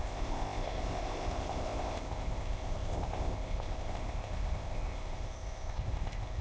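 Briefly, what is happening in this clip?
KTM 390 Adventure's single-cylinder engine running steadily at low speed on a rough gravel track, with wind and road noise over the microphone.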